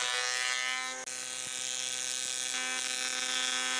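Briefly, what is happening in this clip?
Woodworking planer running with a steady high whine while boards are fed through, the cutting noise changing from pass to pass.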